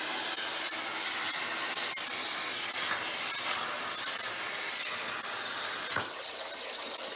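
CNC plasma cutter torch cutting 16-gauge sheet metal: a loud, steady hiss of the plasma arc and compressed air. About six seconds in, a sharp click and the hiss gets a little quieter as the torch runs off the edge of the sheet and the cut stops.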